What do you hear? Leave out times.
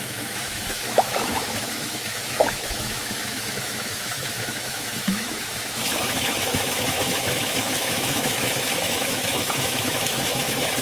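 Water sloshing and trickling as a metal basin of freshwater clams is rinsed in shallow river water.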